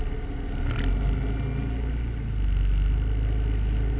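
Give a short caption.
Vehicle engines running steadily during a winch recovery, a Can-Am off-roader's winch pulling a truck stuck in a flooded mud trail.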